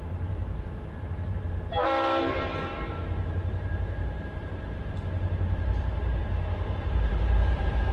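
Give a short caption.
Two QUBE G-class diesel-electric locomotives approach hauling a container freight train.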